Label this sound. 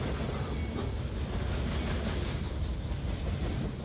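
freight train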